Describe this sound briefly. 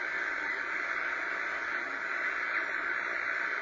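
Realistic DX-200 shortwave receiver putting out steady static hiss through its speaker as a band is tuned, with no station coming through: the sign of very poor HF band conditions.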